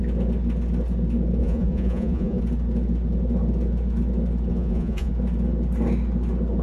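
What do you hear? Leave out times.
Steady hum of a room air conditioner.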